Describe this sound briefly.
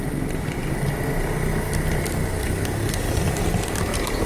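HO scale model train running on the track, heard close up: a steady rumble with a faint steady whine and many scattered light clicks.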